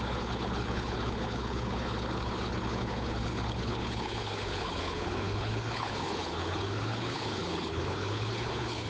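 Truck-mounted wood chipper running loudly, its engine a steady low drone over a constant noisy haze; about halfway through, the low drone changes to a wavering note as a log goes in.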